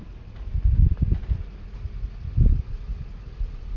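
Wind buffeting the camera microphone in three low gusts, over steady traffic noise from a major road close by.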